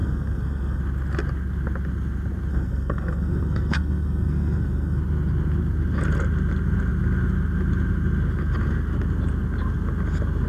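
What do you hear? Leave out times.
A fire engine's diesel running steadily while it pumps water to the hose lines, heard as a low even hum, with a few sharp clicks and knocks scattered through.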